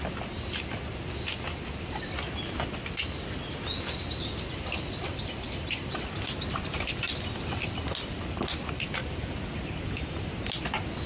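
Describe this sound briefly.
Pruning shears snipping hydrangea stems and leaves for cuttings: sharp clicks at irregular intervals, sometimes several in quick succession.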